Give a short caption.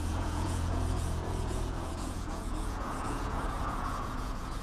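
Wet sandpaper rubbed back and forth by hand over a primer-surfaced car door panel: a steady scratchy rubbing that follows the strokes, sanding off the guide coat to level out sanding marks. A low steady hum runs underneath.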